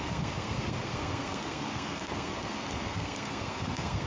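Crinkling of a foil Pokémon booster pack being handled and opened by hand, with a few short, sharp crackles.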